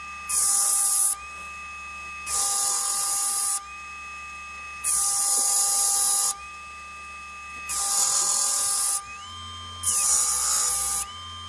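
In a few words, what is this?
disc sander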